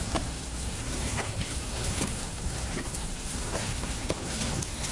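Steady heavy rain, with louder single drips and splashes standing out at irregular moments.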